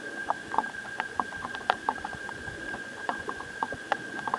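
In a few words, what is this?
rain drops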